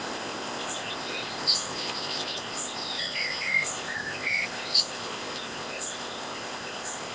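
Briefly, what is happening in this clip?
Outdoor countryside ambience.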